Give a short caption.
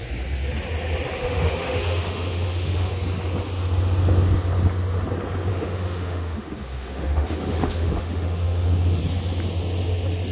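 Heavy machinery running: a steady low engine rumble that drops out briefly and resumes several times.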